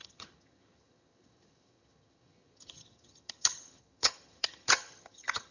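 Fingers pressing and squeezing soft pink slime in a plastic tub, with a quick run of sharp, wet squelches and pops starting about two and a half seconds in; two faint clicks come near the start.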